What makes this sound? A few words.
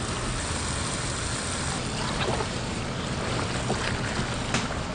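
running water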